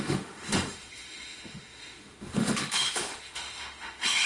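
A series of hollow knocks and clatters from a plastic swing-lid trash can as a cat moves inside it and pushes at the lid.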